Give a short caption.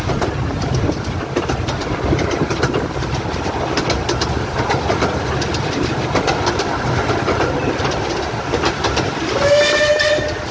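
A 15-inch gauge miniature railway train hauled by the steam locomotive Northern Chief running along, with a steady rumble and wheels clicking over rail joints.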